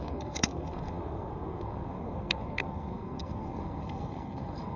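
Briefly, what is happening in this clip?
Sharp metallic clicks of carabiners and quickdraws as a quickdraw is clipped to a bolt and the rope clipped into it. There are a few scattered clicks.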